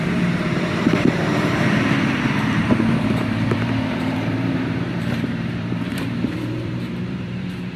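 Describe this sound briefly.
A motor vehicle passing by.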